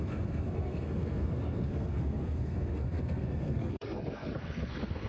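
Loud, steady rush of wind and road noise from a coach travelling at highway speed, with wind hitting the microphone. It cuts off abruptly about four seconds in, giving way to a quieter vehicle rush.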